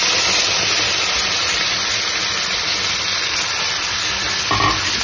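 Lime juice hitting hot oil in a frying pan, sizzling and bubbling with a steady hiss that slowly eases off.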